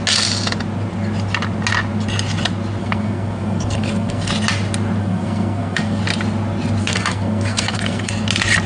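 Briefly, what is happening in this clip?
Die-cast toy ambulances handled in the hands and against a wooden box: scattered clicks and clacks of small metal and plastic parts.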